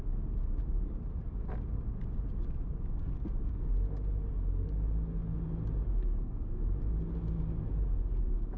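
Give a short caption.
Inside a moving car: a steady low rumble of engine and tyre road noise as the car drives along city streets.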